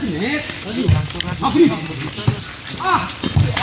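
Volleyball being struck by hand during a rally: two sharp slaps about two and a half seconds apart, with a few lighter knocks, among players and onlookers calling out.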